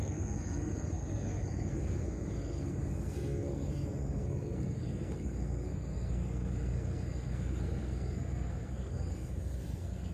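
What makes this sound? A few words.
vehicle engine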